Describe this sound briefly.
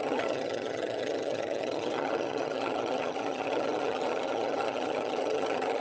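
Benchtop drill press motor running steadily while a small bit drills holes into the edge of a guitar fingerboard.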